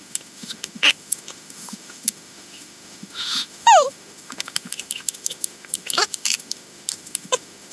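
Crisp green fruit crunched and chewed up close: a scatter of short, sharp crunching clicks. About three and a half seconds in, a short falling squeal-like cry.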